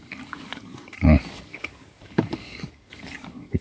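A German hunting terrier biting and chewing a piece of oat bread topped with cucumber, heard as a scatter of short, crisp crunches.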